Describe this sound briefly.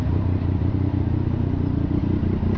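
Sport motorcycle engine under acceleration while riding. The revs climb and drop sharply at several gear changes.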